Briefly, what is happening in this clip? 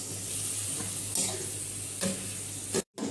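Metal spatula scraping and knocking against a metal wok as pieces of beef are stir-fried, in irregular strokes over a steady sizzle of frying.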